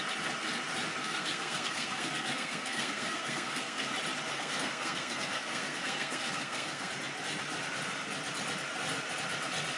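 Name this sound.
truck engine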